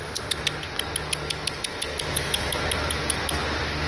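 A rapid run of sharp, high clicks, about six a second, starting about half a second in and stopping about a second before the end, with one louder click near the end. Underneath is a steady low rumble of road traffic.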